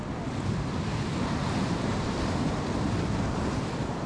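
Ocean surf washing on a rocky shore, swelling as a wave comes in about a second in, with wind rumbling on the microphone.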